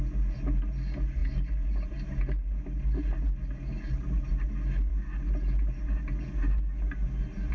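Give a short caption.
Off-road vehicle's engine running steadily at low speed while crawling over a rocky trail, with a heavy low rumble and frequent short knocks and rattles from the tyres and body over the rocks.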